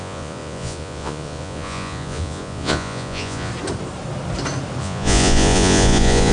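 A sliding glass door handled with a few light clicks and knocks. About four and a half seconds in, a sudden loud, rough rumbling noise starts and keeps going.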